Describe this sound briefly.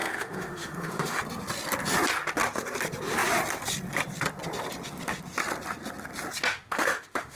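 Skateboards rolling over concrete and asphalt with a steady wheel rumble, broken many times by the sharp pops of tails and the slaps and clacks of boards and wheels landing.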